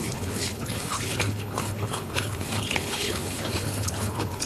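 Eating by hand: fingers squishing and mixing rice with mutton curry on plates, along with chewing, heard as a run of small wet clicks and smacks over a low steady hum.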